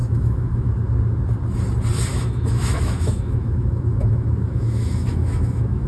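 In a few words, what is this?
kinetic sand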